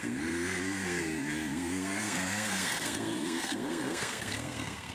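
Dirt bike engine revving hard under load as it climbs a dirt slope, the pitch rising and falling with the throttle, with a few quick blips about three to four seconds in. It eases off slightly near the end.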